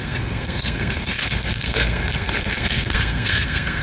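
Corrugated cardboard mailer being pried and torn open at its edge by hand: faint scraping and tearing of cardboard, with a few sharp snaps.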